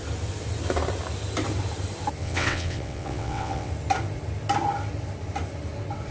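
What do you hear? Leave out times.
Metal spatula and steel utensils knocking and scraping in scattered short clinks, a few of them with a brief ring, over a steady low hum.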